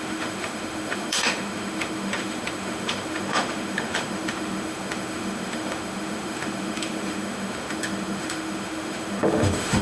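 Scattered sharp plastic clicks and ticks as a 12A laser toner cartridge is worked on with a screwdriver and handled. Near the end there is a short cluster of heavier knocks, with a steady low hum underneath.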